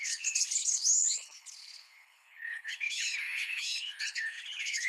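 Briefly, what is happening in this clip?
Birdsong.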